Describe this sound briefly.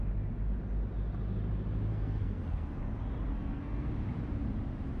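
Street traffic.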